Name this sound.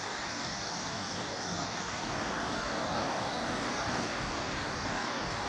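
traffic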